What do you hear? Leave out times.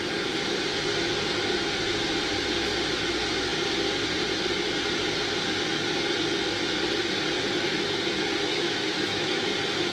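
Steady rushing roar of the Marmore Falls' white-water cascade.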